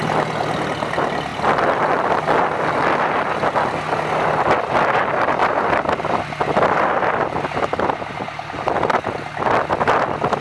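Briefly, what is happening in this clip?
1965 John Deere 1010 tractor's four-cylinder gasoline engine running steadily at a low, even speed.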